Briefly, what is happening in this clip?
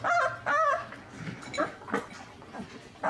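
Two-week-old Chinook puppies whining.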